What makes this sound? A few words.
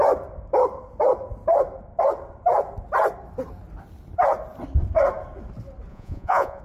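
dog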